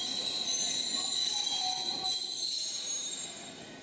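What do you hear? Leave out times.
A Toyama Chitetsu city tram pulling into the stop.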